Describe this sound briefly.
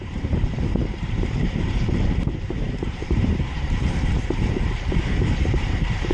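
Wind buffeting the microphone of a camera riding on a road bike at speed: a loud, fluttering rush weighted low.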